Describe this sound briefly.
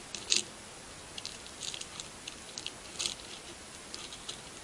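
European hedgehog crunching dry kitten biscuits: sharp, irregular crunches in short clusters.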